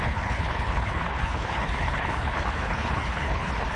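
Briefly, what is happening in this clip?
Steady road and tyre noise inside a moving car.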